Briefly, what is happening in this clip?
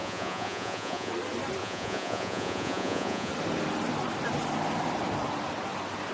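Steady outdoor background noise, an even rushing hiss, with faint distant voices now and then.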